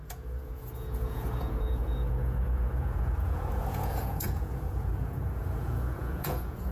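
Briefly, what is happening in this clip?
Steel tools clanking while a pipe and bar are fitted over the T-handle of a screw-type brake caliper piston compressor.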